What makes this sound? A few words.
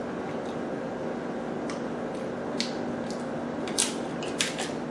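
lobster shell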